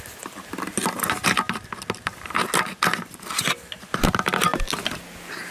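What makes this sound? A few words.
clothing and gear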